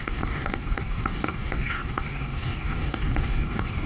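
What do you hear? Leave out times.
Fishing reel clicking and ratcheting as line is wound in against a hooked striped bass.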